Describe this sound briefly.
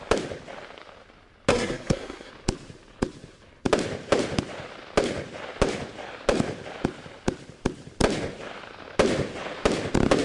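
100-shot, 30 mm compound firework cake (Broekhoff Thundering Pirate 'Meteor Rain') firing shot after shot, each a sharp report with a short fading tail.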